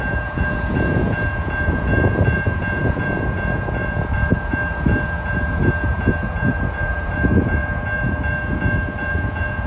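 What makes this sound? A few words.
train horn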